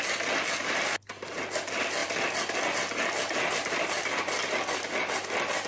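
A manual pull-cord mini food chopper being worked: its cord is yanked out again and again, spinning the blades and gears with a steady whirring rattle. There is one brief break about a second in.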